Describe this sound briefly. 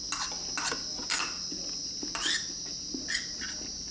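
Spoons and forks clinking and scraping against ceramic bowls as two people eat, in short irregular clicks. Behind them runs a steady high-pitched drone of insects.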